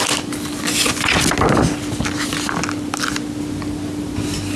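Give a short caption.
Plastic snack wrappers crinkling and rustling as they are handled, in two spells.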